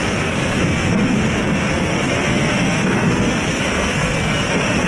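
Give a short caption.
Hurricane-force wind and heavy wind-driven rain, a steady loud rush of storm noise.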